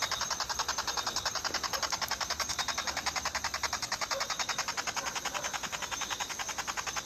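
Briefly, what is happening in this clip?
Spirit box, a radio sweeping rapidly through stations, running: static chopped into fast, even pulses.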